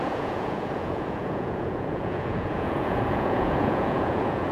Centro Comercial Oasis, P.º del Faro, Maspalomas, Las Palmas, Spain - Waves on the beach
Just the very soft white-noise sound of waves on the beach on our holiday last December. Found myself wondering where this recording was, and remembering the peace of just sitting by the sea and listening to its sighs. It was an amazing sunset at 5pm and we waited and watched while the last of the light sank away behind the waves. It was a holiday, so no fancy heavy equipment - just my trusty EDIROL R-09, still going strong.